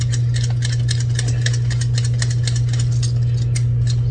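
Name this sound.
potato peeler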